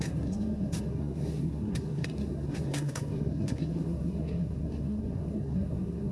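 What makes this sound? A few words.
plastic fork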